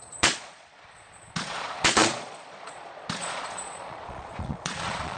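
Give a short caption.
A .45 ACP Springfield 1911-A1 pistol firing about two dozen single shots at an irregular pace, some in quick pairs and triples.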